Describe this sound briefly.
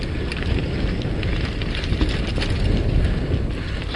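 Mountain bike riding over a rocky dirt singletrack, heard from the action camera: wind rumble on the microphone and tyres on loose gravel, with scattered sharp clicks and rattles from stones and the bike.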